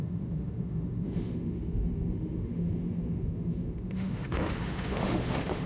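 A steady low hum, with a burst of rustling and clicks from about four seconds in as a person gets up and moves with clothing and a shoulder bag.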